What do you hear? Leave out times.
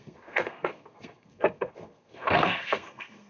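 Plastic taillight housing of a 2013 Jeep Grand Cherokee clicking and knocking as it is tugged and worked loose from its mounting clips.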